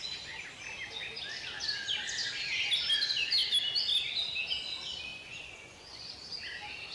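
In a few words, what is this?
birds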